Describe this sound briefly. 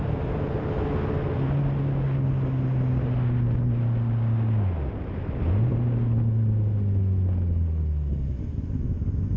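Motorcycle engine running through a ride on wet streets.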